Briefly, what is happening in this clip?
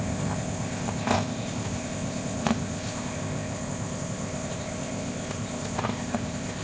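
Aquarium pump humming steadily with a low, even drone, and a few scattered clicks.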